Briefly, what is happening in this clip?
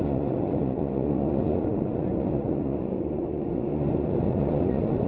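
KTM 990 Adventure's V-twin engine running under way on a gravel road, mixed with wind noise on the microphone.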